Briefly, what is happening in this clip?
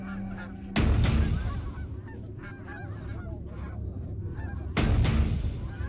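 A flock of Canada geese honking, many overlapping calls, as they circle and drop in to land.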